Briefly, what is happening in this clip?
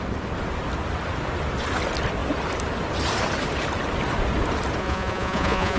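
Wind buffeting the microphone over water washing along a Stellar S18 G2 sea kayak's hull.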